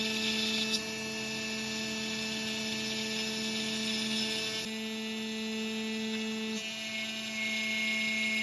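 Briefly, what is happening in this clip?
Makera Carvera Air desktop CNC spindle running at 12,000 RPM, driving a single-flute carbide end mill that slots a 1/8-inch 6061 aluminum plate: a steady whine of several tones with cutting noise.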